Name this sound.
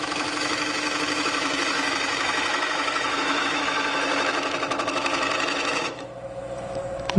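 wood lathe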